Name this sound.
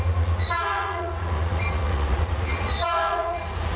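train horn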